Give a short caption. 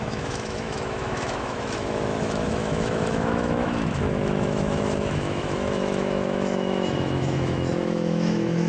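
Small motorcycle riding past along a field path.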